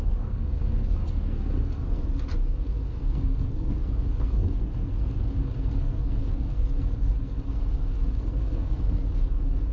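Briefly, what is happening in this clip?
Steady low rumble of a car being driven, heard from inside the cabin.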